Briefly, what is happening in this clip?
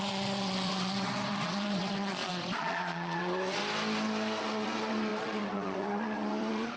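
Drift cars sliding sideways: engines revving hard, pitch swooping up and down with the throttle, over tyre squeal and skid noise. The sound jumps abruptly a few times as one car's run gives way to the next.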